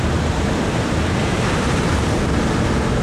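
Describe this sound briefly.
Ocean surf: waves breaking and washing up the shore in a steady rush.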